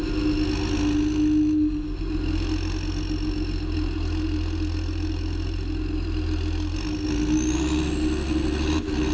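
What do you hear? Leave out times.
John Deere 7530 Premium tractor's six-cylinder diesel engine running under load, hauling a trailer of maize down a rough lane, with a high whine that rises and falls several times and a few knocks and rattles.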